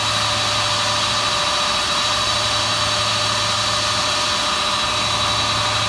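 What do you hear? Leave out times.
A C-5 Galaxy's General Electric TF39 turbofan engines (engines 1 and 2) running at idle: a steady, high jet whine over a rushing hiss.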